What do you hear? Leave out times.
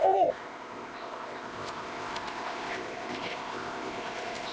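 Steady rush of a shallow, rocky river riffle.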